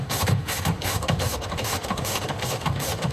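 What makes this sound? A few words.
ratchet wrench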